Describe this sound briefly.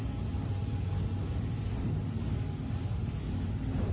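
Pilot boat's engine running steadily under way, a loud low hum mixed with wash of water and wind, heard from inside the cabin.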